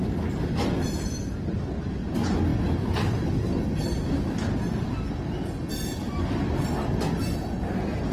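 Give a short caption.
Freight train cars rolling past close by: a steady low rumble of steel wheels on rail, with clicks from the wheels and a few brief high-pitched wheel squeals.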